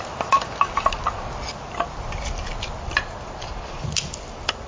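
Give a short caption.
Dry dead twigs snapping by hand and split sticks clacking as they are laid on a stacked fire lay: irregular sharp cracks and knocks, about a dozen of them.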